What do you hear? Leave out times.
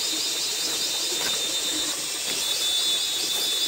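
Insects chirring: steady high-pitched trilling with rows of rapid pulses.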